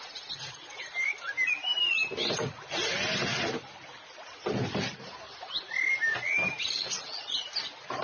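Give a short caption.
Small birds chirping again and again, over scattered knocks and rattles from handling and screwing down a plastic TV back cover.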